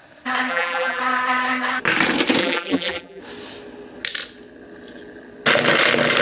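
Breakfast being made: a steady hum for about a second and a half, then dry quick oats clattering into a bowl. Near the end a plastic bag of frozen berries crinkles loudly as it is handled.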